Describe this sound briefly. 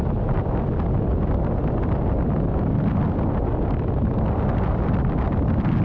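Strong wind buffeting the microphone in a loud, steady rumble, with Lake Michigan waves breaking and washing up the beach underneath.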